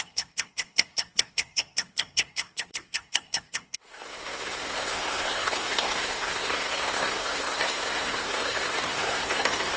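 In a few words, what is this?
rain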